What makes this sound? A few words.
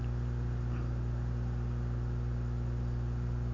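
electrical hum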